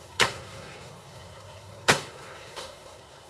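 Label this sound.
knife chop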